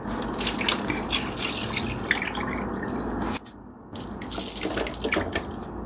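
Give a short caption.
Water dripping and trickling in uneven bursts.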